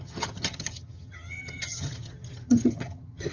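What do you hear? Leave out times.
Foil trading-card pack wrapper crinkling as it is opened and handled.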